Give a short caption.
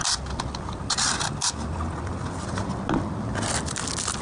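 Handling noise from a plastic toy BB rifle and its magazine: irregular sharp clicks, taps and short scrapes of hard plastic.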